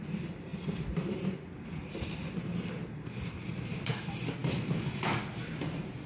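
Hard plastic wheels of a baby's push-along walker toy rolling and rattling over a hardwood floor, with three sharp plastic clacks a little past the middle.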